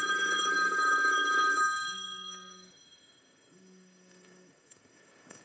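Incoming-call ringtone from a Bluetooth-paired iPhone, sounding through the Festool SysRock job-site radio's speaker: a steady ringing tone for about two seconds that fades away by about two and a half seconds in, then two short, much fainter low tones.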